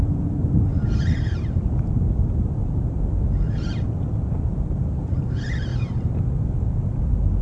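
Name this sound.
fishing reel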